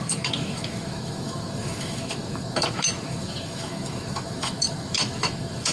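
Light metal clicks and clinks of a metal oil cooler adapter fitting being handled and set against a motorcycle engine's oil filler port, a handful of sharp taps, the loudest about three seconds in.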